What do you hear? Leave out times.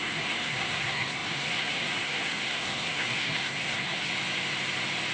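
Band sawmill machinery running steadily, a continuous mechanical noise with no break or change in pace.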